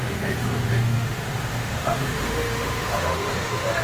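Low, steady motor-vehicle engine rumble, strongest about a second in, under faint talk.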